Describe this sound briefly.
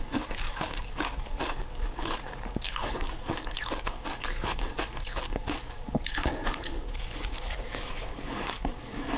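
Crumbly purple ice being crunched and chewed close to the microphone, a dense crackle running through, with a spoon scooping it from a plastic tub.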